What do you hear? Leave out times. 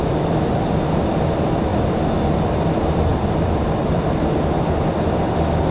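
Steady flight-deck noise of a Boeing 737-800 climbing after take-off: a constant rush of air with a low engine drone under it, unchanging in level.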